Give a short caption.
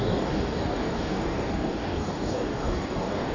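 Steady rush of wind on the microphone and breaking surf.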